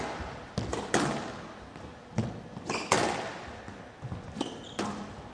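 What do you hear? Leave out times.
Squash rally.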